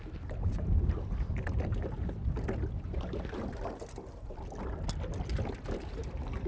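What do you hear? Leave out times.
Wind buffeting the microphone in a steady low rumble, with water lapping and small splashes at the side of a small boat as a peacock bass is lowered back into the water.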